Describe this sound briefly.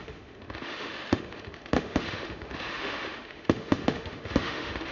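Fireworks display.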